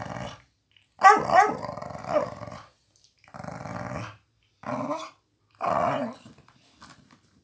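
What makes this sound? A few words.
dog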